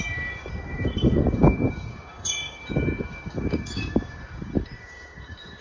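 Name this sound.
wind chime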